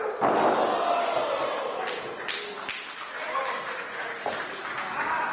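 A wrestler slammed onto the ring mat: one heavy thud about half a second in, followed by the crowd shouting and yelling.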